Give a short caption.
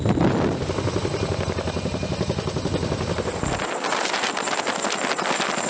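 Heavy-lift helicopter hovering overhead, its rotors beating in a steady rapid pulse.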